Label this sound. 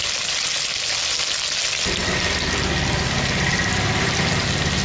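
frying food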